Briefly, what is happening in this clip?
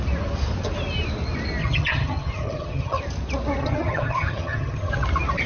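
Domestic chickens clucking.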